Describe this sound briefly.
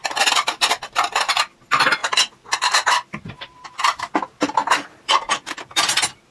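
Dishes, cups and glass bowls clinking and clattering as they are set into a dishwasher's wire top rack, in quick irregular bursts with short pauses between them.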